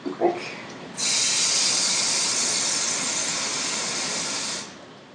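Kitchen faucet running water into a bowl to fill it: a steady hiss that starts about a second in and shuts off abruptly near the end.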